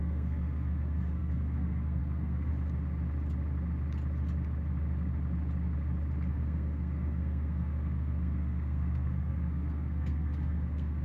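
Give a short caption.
Scania DC9 9-litre five-cylinder diesel in a Scania K114IB bus idling steadily, heard from inside the passenger cabin.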